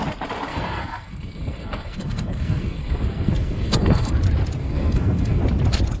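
Mountain bike rolling fast over a dirt trail: tyre rumble and wind on the microphone, growing louder as the bike picks up speed about one and a half seconds in, with a few sharp clicks and rattles from the bike over bumps.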